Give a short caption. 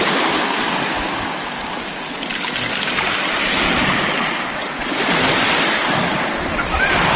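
Small, calm-sea waves washing in and draining back over a pebble beach.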